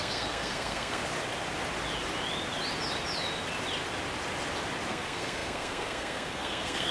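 Steady rain hiss. Over it a small bird sings a short, high phrase of rising and falling whistled notes, three times about four seconds apart.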